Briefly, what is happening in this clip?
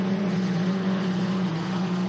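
Dodge Ram pickup's turbocharged Cummins diesel at full throttle, pulling a weight-transfer sled.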